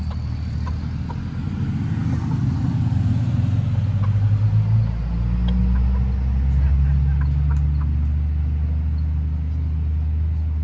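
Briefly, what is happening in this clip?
A motor vehicle engine running with a low, steady hum.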